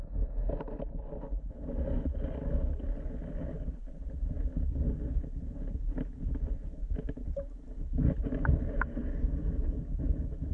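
Muffled underwater rumble and water noise as heard by a camera held below the lake surface, with a few scattered light clicks.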